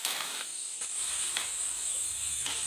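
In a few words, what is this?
chopping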